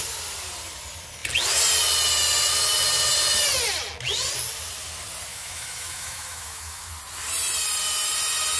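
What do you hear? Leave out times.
Corded DeWalt drill driving an auger bit through a treated-wood deck post.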